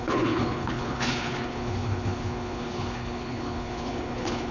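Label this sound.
tennis racket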